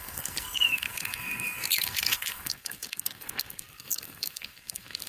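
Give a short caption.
Scattered light clicks, knocks and rustles of small objects being handled and moved about in a shed, irregular and fairly quiet.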